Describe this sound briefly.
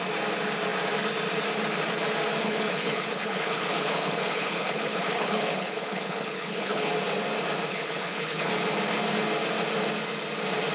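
Metal lathe running while a carbide-insert turning tool takes a steady cut along a bar: a continuous rasping hiss of cutting over the hum of the lathe's motor and gearing.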